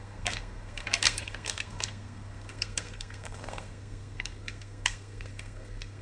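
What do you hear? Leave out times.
Scattered light clicks and taps as brownie batter is poured from a metal mixing bowl into a parchment-lined dish: the bowl and the parchment paper being handled.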